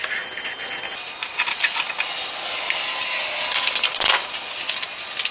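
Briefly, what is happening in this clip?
Scattered sharp metallic clicks and taps of hand tools on a Dana 44 front wheel hub and spindle lock nut.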